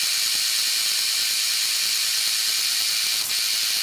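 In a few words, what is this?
milling machine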